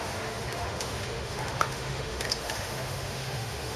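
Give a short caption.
Aerosol spray paint can hissing as paint is sprayed onto a canvas, with a few sharp clicks.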